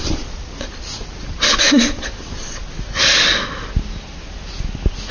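Italian greyhound puppy giving a few short snorts and breaths, spaced out over several seconds, while she wriggles and rubs herself on her back in a cushioned dog bed, with soft rustling of the bed fabric.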